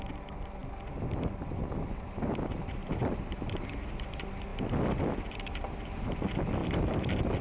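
Vehicle driving over a wet, rutted dirt track: engine running under a continuous rumble of the ride, with repeated jolts and knocks as it goes over the bumps. Wind buffets the microphone.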